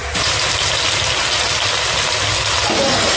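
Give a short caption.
A metal spoon clanks and scrapes in a kadai with several sharp knocks.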